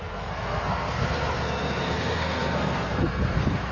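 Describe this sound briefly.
Diesel truck engine running, a 6.6 L Duramax V8 in a GMC C5500 dump truck, with occasional knocks.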